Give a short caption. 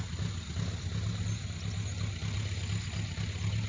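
Steady low motor-like hum.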